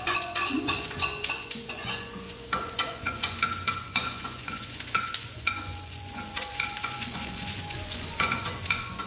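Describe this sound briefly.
Chopped small onions sizzling in hot coconut oil with mustard seeds in a frying pan. A spoon stirs them, scraping against the pan, with frequent sharp clicks and brief metallic rings.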